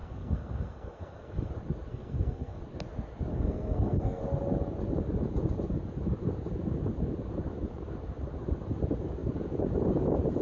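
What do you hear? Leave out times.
Wind buffeting the microphone.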